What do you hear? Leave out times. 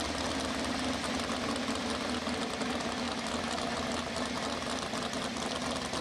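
Pro stock 4x4 pulling truck's engine running steadily at idle.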